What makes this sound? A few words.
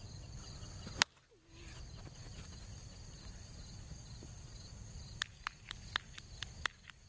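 wiffle ball bat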